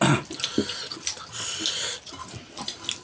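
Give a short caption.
Wet, sticky squelching of a hand mixing rice and chicken in a steel bowl.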